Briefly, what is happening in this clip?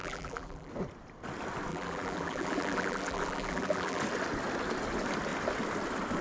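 River water flowing steadily, a continuous rushing noise.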